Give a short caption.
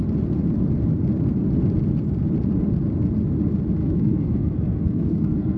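Cabin noise in a Boeing 737-800 climbing after takeoff: a steady, loud, low rumble from its CFM56-7B engines and the rushing airflow.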